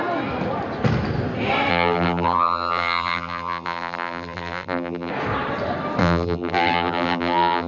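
Indoor volleyball rally in a hardwood-floored gym: the ball is served and struck with sharp smacks, sneakers squeak on the floor, and players and spectators shout and cheer, echoing in the large hall.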